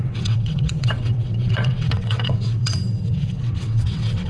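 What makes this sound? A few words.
hand tools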